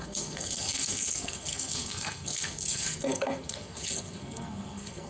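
Water being poured over a wet dog and splashing and dripping onto a concrete floor, with a few sharp clicks a little past the middle.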